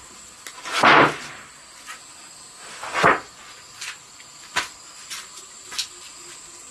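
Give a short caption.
Sawn wooden planks knocking down onto a stack of boards.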